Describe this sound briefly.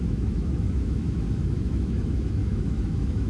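Steady low rumble inside the cabin of a Boeing 737-700 descending on approach to land: the CFM56-7B engines and the air rushing past the fuselage.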